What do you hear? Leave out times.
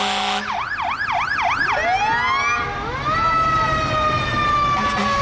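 Fire trucks passing with their engines running.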